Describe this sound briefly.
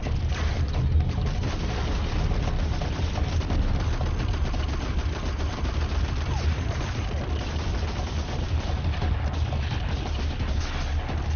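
Sustained heavy gunfire: many rifles and machine guns firing together, the shots so close together that they run into one continuous volley.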